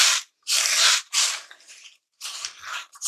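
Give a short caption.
Wooden spoon stirring dry Rice Krispies and salted peanuts into a thick melted chocolate, peanut butter and corn syrup mixture in a saucepan.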